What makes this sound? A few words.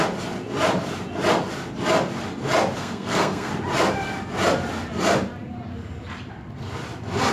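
scraping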